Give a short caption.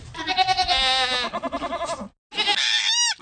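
A string of different animal calls: a short high call.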